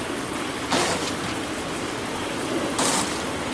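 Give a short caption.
Steady outdoor background hiss.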